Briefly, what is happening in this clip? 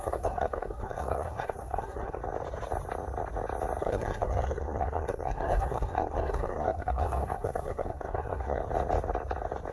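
Steady rumble of a car driving, heard from inside the cabin: engine and tyre noise.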